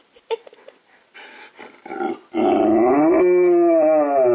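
Golden retriever howling: a few short grunting sounds build into one long howl about halfway in, which slowly sinks in pitch.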